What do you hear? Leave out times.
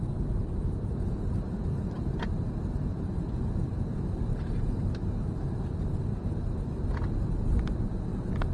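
Car driving along a rural road, heard from inside the cabin: a steady low rumble of engine and tyres on asphalt. A few faint ticks come through here and there.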